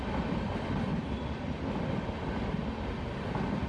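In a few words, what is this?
passenger train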